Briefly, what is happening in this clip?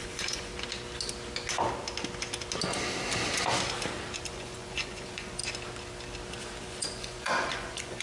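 Allen wrench working a bolt in by hand on an ATV front brake caliper: irregular small metal clicks and ticks, with a few brief scrapes.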